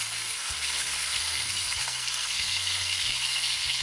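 A marinated slice of pork leg (pata) frying in shallow hot oil in a wok, with a steady, even sizzle.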